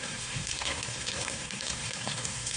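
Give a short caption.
Dried snakehead fish frying in hot oil in a small wok: a steady sizzle with many sharp crackles and pops throughout.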